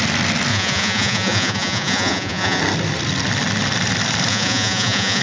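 Several demolition derby cars' engines running together in the arena, a steady, dense mechanical din with no break.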